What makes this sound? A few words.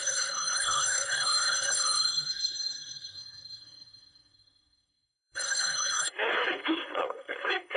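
telephone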